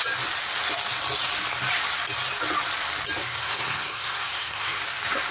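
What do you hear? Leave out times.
Greens and vegetables sizzling in a hot kadai while a flat metal spatula stirs them.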